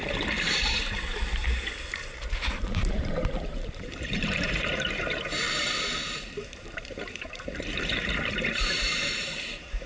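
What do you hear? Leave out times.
Scuba diver breathing through a regulator underwater.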